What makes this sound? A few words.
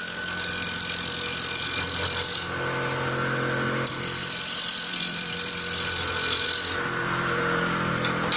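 wood lathe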